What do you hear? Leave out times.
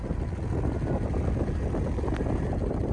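ATV engine running, a steady dense rumble.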